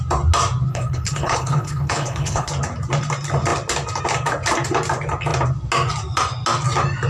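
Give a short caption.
A utensil beating raw eggs mixed with chopped onion, green chilli and spices by hand in a small bowl: rapid, irregular clicking and tapping against the bowl.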